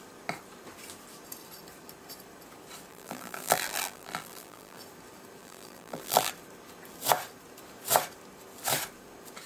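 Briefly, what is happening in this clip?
Kitchen knife cutting on a wooden cutting board: about a dozen separate, irregularly spaced knocks as wild chives are sliced.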